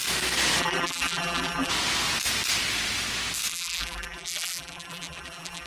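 Stick (arc) welder's electrode arcing on a steel frame, crackling and hissing in a string of short bursts, each under a second, as the joint is tack-welded.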